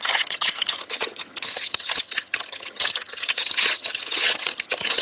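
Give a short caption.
Foil wrapper of a baseball card pack being torn open and crinkled by hand: a run of irregular, crackly rustling.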